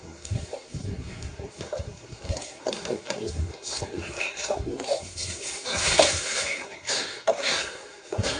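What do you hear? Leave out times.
Thin plastic bottle being handled and worked by hand: irregular crinkles, clicks and light knocks.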